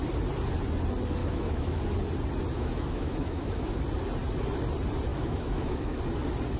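Sogi Falls, a broad waterfall: river water rushing over rock ledges in a steady, loud rush with a deep rumble. The sound cuts off at the very end.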